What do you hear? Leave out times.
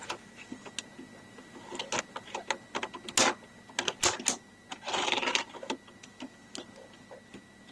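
Lego Technic rifle mechanism worked by hand: plastic parts clicking and sliding.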